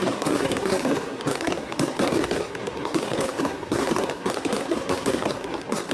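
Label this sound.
firework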